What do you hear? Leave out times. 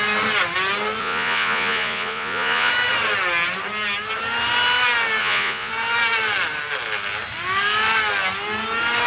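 Electric hand planer shaving a wooden plank in repeated passes.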